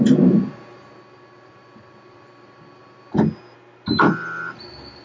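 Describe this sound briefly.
Onefinity Woodworker CNC's stepper motors homing the X, Y and Z axes: a faint high motor whine during the moves.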